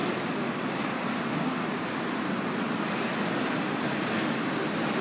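Steady outdoor city street noise: an even rushing hiss with no distinct events.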